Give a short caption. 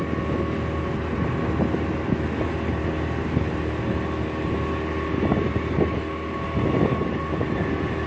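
Speedboat engine running steadily at full throttle while the boat is under way, with wind noise over it.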